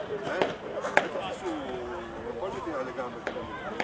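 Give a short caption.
Several voices talking and calling at once, overlapping and indistinct, with a few sharp clicks scattered among them.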